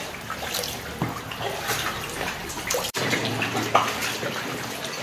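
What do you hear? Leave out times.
Kayak paddle strokes dipping into canal water, with trickling and irregular small drips and splashes, inside a canal tunnel.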